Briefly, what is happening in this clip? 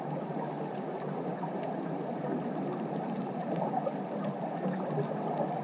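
Steady underwater ambience recorded on the seabed: a low, even water hiss with a fine crackle running through it.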